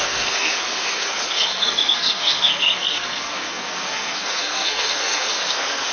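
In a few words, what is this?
bird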